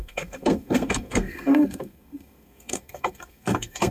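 A fast, irregular run of clicks, knocks and rattles from things being handled and moved about.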